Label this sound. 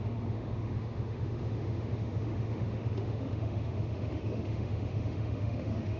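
train horn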